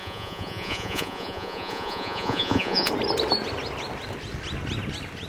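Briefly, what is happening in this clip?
Birds chirping and calling in bushland over the rattle and crunch of a bicycle rolling on a gravel trail.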